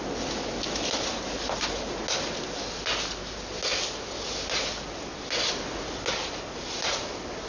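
Footsteps of hard-soled shoes climbing a staircase at a steady walking pace. Each step is a sharp click, about one every three-quarters of a second.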